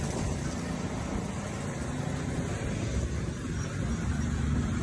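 Steady low rumble of motor traffic on the street, with motorcycle engines running nearby.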